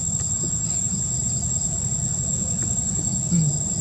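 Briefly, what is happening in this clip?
Forest insects singing steadily: one continuous high-pitched tone with a rhythmic pulsing chirp beneath it, over a low steady rumble.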